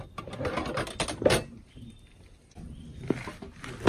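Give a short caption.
Handling clicks and knocks from an olive military-style storage box being set on a metal-topped camp table, opened, and a hurricane lantern lifted out. There are several separate sharp knocks.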